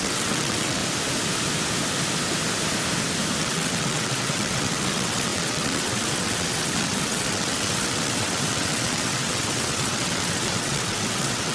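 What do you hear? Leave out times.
Waterfall cascading over moss-covered stepped rock ledges: a steady, even rush of falling water.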